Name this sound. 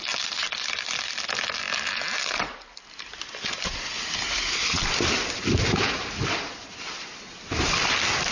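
falling tree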